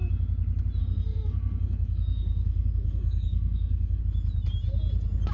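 Vehicle driving along a road: a steady low rumble of engine and road noise with rapid flutter. Faint wavering calls sound above it, and a louder pitched call comes right at the end.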